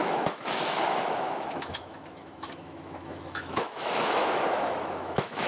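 Rifle shots on an outdoor shooting range. Three loud cracks come a couple of seconds apart, each trailing off in a long rolling echo, with fainter shots in between.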